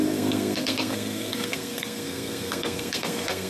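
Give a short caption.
Wooden mallet striking a wood chisel to cut a mortise in a timber rail: sharp, irregular taps, often two or three in quick succession, with short pauses between groups.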